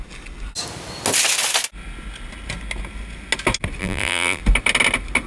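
Metal rescue equipment being handled as a car is stabilised: a short rushing burst about a second in, then a run of quick metallic clicks and rattles over the last two seconds.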